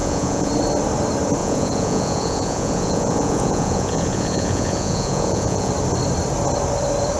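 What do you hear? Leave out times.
Insect chorus in a field: a steady high-pitched trill with a rhythmic chirping just below it. A soft low rustle runs underneath.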